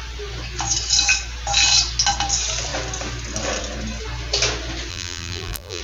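Plastic slotted spatula scraping and knocking against a non-stick wok, several short scrapes about a second in, another pair about two seconds in and one more near the middle, over a faint steady hum.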